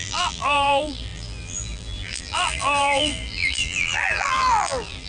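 Short, high, arching chirps, mostly in quick pairs, with a few sharp clicks between them and a longer falling chirp cluster near the end.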